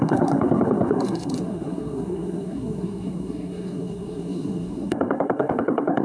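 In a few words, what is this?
chain gun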